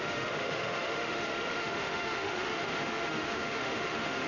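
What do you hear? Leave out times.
Hardinge GX 600 CNC vertical machining center running with a steady mechanical hum and whine.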